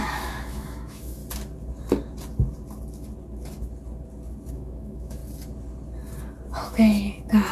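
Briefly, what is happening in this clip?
A clear peel-off face mask being slowly pulled off the skin, with faint, scattered crackles and tearing as the dried film comes away. Soft murmured vocal sounds come now and then between the crackles.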